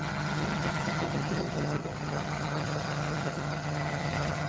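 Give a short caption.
Ram 5500's 6.7-litre inline-six turbo diesel idling steadily, with a light diesel clatter. Its emissions equipment has been deleted and a muffler fitted in its place.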